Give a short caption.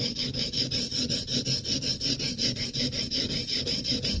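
Steel scrub plane iron rubbed back and forth on the coarse side of a Norton oilstone lubricated with WD-40, in a rapid, even run of gritty strokes.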